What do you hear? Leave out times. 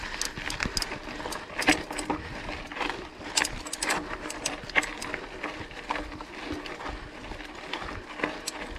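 Mountain bike climbing a loose gravel and dirt track: the Fast Trak tyres crunch over stones while the bike gives off a constant run of irregular clicks and rattles.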